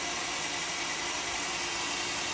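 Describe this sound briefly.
Large log band sawmill running steadily, a constant machine hum and whine with the blade circulating.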